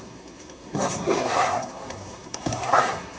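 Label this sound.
scraping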